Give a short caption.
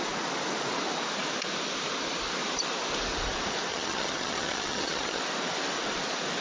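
River water rushing steadily over shallows.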